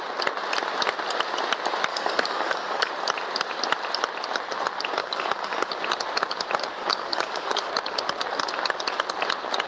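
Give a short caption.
Concert audience applauding: dense, steady clapping that holds at an even level.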